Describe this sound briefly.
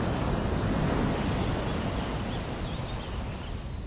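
Wind buffeting a small camera's microphone, rising and falling in gusts, with birds chirping now and then.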